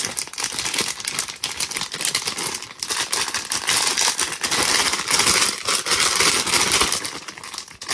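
A plastic grain spawn bag of colonized popcorn kernels being shaken by hand in a break and shake: crinkling plastic with the hard kernels rattling against each other as the mycelium-bound clumps are broken apart. It grows louder in the second half and stops just before the end.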